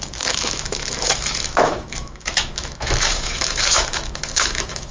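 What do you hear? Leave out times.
Foil wrapper of a 2023 Upper Deck Goodwin Champions trading-card pack being torn open and crinkled as the cards are pulled out.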